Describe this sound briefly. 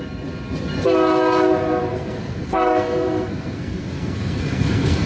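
Multi-chime train horn sounding six blasts of a chord, long, short, long, long, short, long, the last four in the long-long-short-long pattern blown for a grade crossing.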